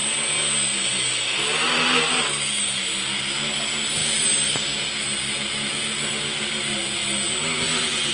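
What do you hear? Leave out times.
Homemade tricopter's three brushless motors and propellers whirring as it hovers, the pitch drifting up and down as the throttle changes.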